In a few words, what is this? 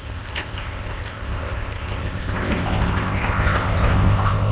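vehicle engine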